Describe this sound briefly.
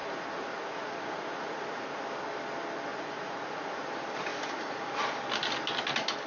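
Typing on a computer keyboard.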